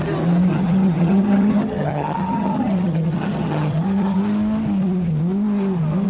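Group B rally car engine running hard on a stage, its note rising and falling again and again with the throttle. It starts abruptly just after the beginning.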